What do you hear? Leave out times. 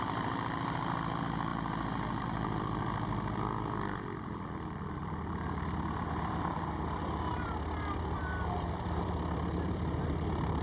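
The three BMW radial engines of a Junkers Ju 52/3m trimotor running at taxi power.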